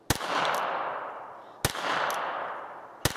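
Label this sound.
revolver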